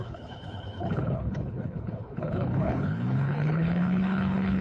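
The mast-mounted two-stroke engine of an ASG 32 Mi self-launching glider being started: the propeller cranks over unevenly for a couple of seconds, then the engine catches about two and a half seconds in. Its pitch rises and it settles into a steady run.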